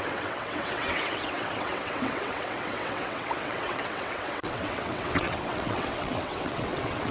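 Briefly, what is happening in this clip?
Steady sound of flowing river water.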